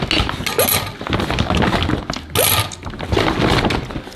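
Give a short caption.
Pairs of metal scissors being taken out and set down on a hard surface one after another: a run of small clicks and knocks with three louder clinking clatters.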